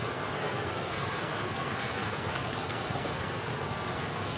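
Small gasoline engines of Tomorrowland Speedway ride cars running together, a steady engine drone as queued cars idle and others pull in.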